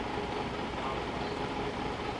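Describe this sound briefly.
A steady mechanical hum like an idling engine.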